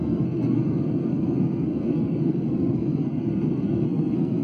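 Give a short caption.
Steady cabin roar inside a Boeing 737-800 climbing after takeoff: its CFM56 turbofan engines and the rushing air, deep and unchanging throughout.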